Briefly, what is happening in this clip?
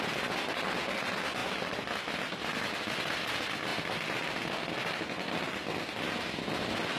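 A long string of firecrackers going off in a continuous, rapid crackle of pops.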